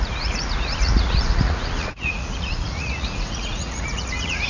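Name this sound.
birds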